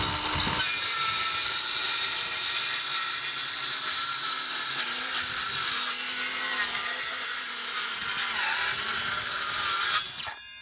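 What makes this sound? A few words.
circular saw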